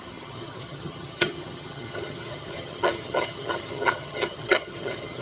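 Salad being shaken and tossed in a stainless steel mixing bowl, lettuce and croutons knocking against the metal. One sharp knock comes about a second in, then a run of quick light knocks, about three a second, from about halfway on, over a steady low hum.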